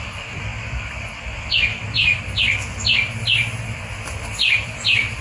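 A bird calling: a run of short, high chirps, each falling in pitch, five in quick succession from about one and a half seconds in, then three more near the end.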